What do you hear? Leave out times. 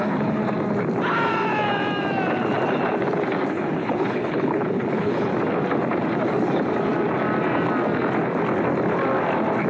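A herd of cattle bellowing and lowing as it stampedes, over a steady din of hooves.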